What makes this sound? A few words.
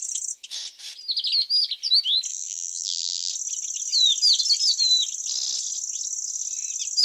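insect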